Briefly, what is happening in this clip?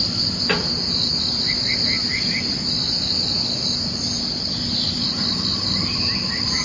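Insects trilling in a steady, high, rapidly pulsing chorus.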